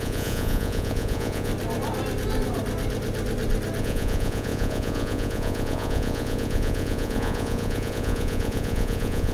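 Steady low machine hum, several steady tones running on without change.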